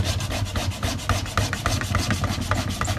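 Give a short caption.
Bell pepper pushed rapidly back and forth across the blade of a Pampered Chef Simple Slicer, a handheld mandoline, using its food guard: a quick run of rasping slicing strokes.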